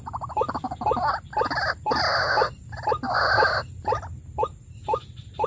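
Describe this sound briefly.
White-breasted waterhen calls repeated rapidly and without a break.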